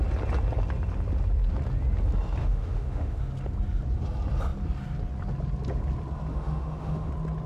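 A low, steady rumble like wind, with faint sustained tones and a few soft clicks over it.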